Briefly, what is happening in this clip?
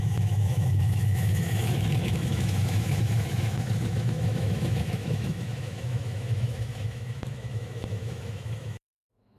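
Model railway trains running on the track: a steady electric motor hum with the rattle of wheels on rail.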